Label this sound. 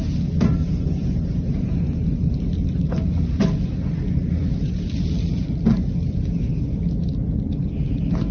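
room ambience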